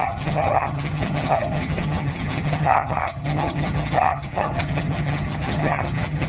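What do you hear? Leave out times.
Dogs at a glass door, whining and yelping in short high calls that come several times, with claws scratching at the glass. A steady low hum runs underneath.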